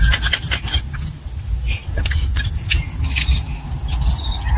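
A rod tamping the load down the barrel of a homemade black-powder pistol: a run of quick light taps, about five or six a second, that stop about a second in. Faint steady high background hum after that.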